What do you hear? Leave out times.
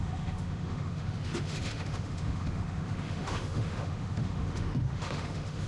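A boat's engine idling with a steady low hum.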